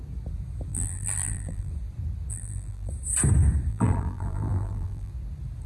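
Sparring with steel rapier and smallsword: fencers' shoes moving on a wooden hall floor and a few light clicks, with one louder thud a little before three and a half seconds in.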